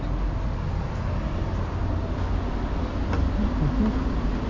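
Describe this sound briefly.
City street traffic: a steady low rumble of passing cars and buses.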